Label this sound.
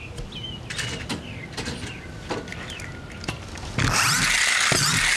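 toy car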